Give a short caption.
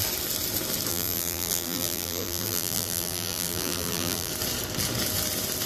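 Stick (arc) welding on steel grill bars, crackling and sizzling steadily for about the first two-thirds.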